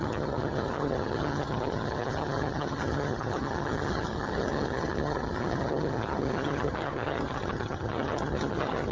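A motorcycle riding along, its engine running under heavy wind noise on the microphone, with frequent short knocks and rattles as it goes over the rough, broken road surface.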